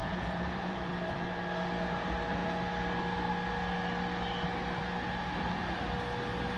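E231-series electric train standing still with its on-board equipment humming steadily: a few constant tones over a low rumble.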